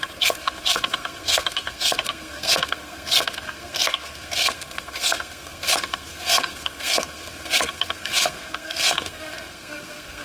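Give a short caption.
Kitchen knife slicing a red cabbage on a wooden chopping block.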